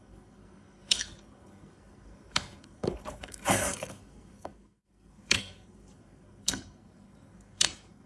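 Thick slime being poked and pressed with fingers, giving about eight sharp popping clicks roughly a second apart, with a longer crackling squelch around three and a half seconds in.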